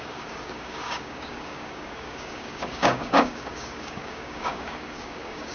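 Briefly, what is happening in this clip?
Rubbing and handling noise as non-adhesive wrap tape is stretched and wound around a foam-insulated mini-split line set.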